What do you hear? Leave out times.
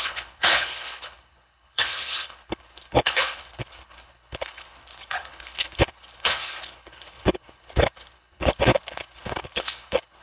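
Soft, slightly sticky bread dough being kneaded by hand on a work surface and gathered with a dough scraper: irregular wet slaps and squishes with the scraper blade scraping across the table, a dozen or so short sounds spread unevenly through.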